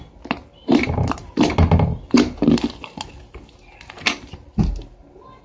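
Slime being squished, pulled and stretched by hand, giving a quick, irregular series of a dozen or so wet pops and squelches.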